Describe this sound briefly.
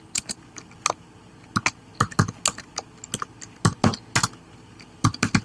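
Typing on a computer keyboard: scattered keystrokes in short bursts with pauses between, as a directory path is typed out at a command line.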